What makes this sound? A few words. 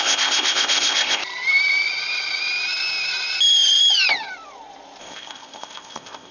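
sanding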